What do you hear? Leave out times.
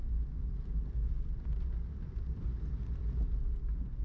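Steady low rumble of a car driving on wet city streets, heard from inside the cabin, with tyre and rain noise.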